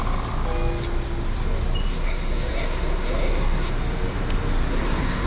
鹿野村, Luye Township - Small towns
In the street, Traffic Sound, Market, Small towns